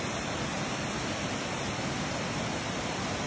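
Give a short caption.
Amicalola Falls, a tall waterfall cascading down a steep rock face, rushing steadily without change.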